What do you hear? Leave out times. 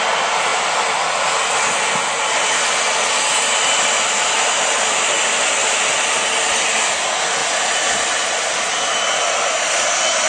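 DeWalt 20-volt cordless leaf blower running steadily, its nozzle pressed against an inflatable boat's valve to blow up the tube.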